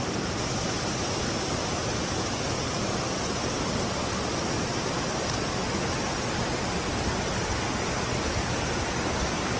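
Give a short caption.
Mountain stream rushing over and between rocks.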